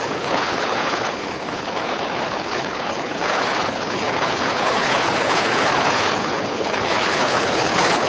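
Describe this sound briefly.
Steady, loud rushing noise on the onboard audio of an Easystar FPV foam plane in flight.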